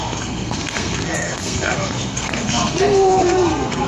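Voices calling out, with a long drawn-out call near the end as the loudest sound, and three sharp knocks spread across the first half.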